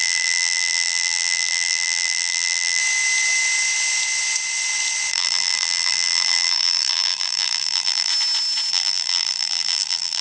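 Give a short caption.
Karsten Gintschel "Tornado" model steam turbine running with a steady high-pitched whine over a constant hiss of steam.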